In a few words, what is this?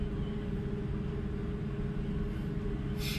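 ship engine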